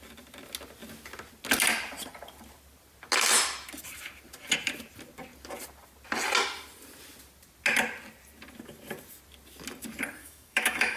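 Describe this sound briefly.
Steel spanner and tool rod clinking and scraping against the collet nut and spindle of a Bosch POF 1400 ACE router while its bit is adjusted. A string of irregular metallic clinks and taps.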